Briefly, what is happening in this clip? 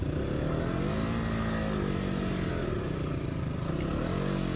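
Motorcycle engine revving under load on a steep off-road hill climb, its pitch rising and falling as the throttle is opened and eased.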